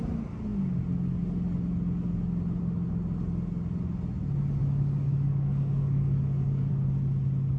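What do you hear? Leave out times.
Dodge Challenger R/T's 5.7-litre Hemi V8 heard from inside the cabin at highway speed, its drone changing pitch in steps several times as engine speed rises and falls, over steady road noise.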